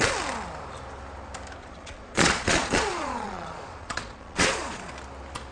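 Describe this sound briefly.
A hammer striking a steel wrench on a tight 13mm transmission bolt.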